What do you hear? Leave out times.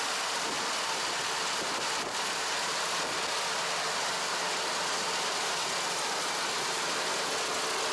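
Kubota ER587 combine harvester running under load while cutting and threshing rice, a dense, steady machine noise with a constant whine.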